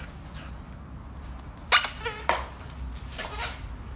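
Rubber squeaker in a plush dog toy squeaked a few times, the loudest about two seconds in, another just after, and fainter ones near the end.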